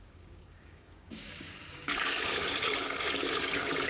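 Water poured from a brass pot into a large steel cooking pot. A lighter pour starts a little over a second in, then a loud, heavy splashing gush about two seconds in.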